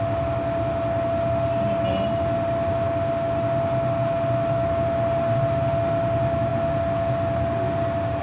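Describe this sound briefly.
A steady hum with one constant, unchanging whining tone over a low rumble, running without a break.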